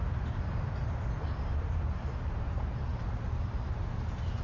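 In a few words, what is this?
animal chirps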